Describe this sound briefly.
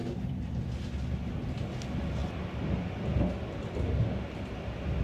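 A passenger train running, heard from inside the carriage: a steady low rumble with wheels clacking now and then over the rail joints.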